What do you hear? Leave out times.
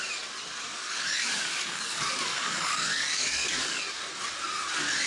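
Hornby Scalextric NASCAR slot car running laps: its small electric motor whines over a steady hiss.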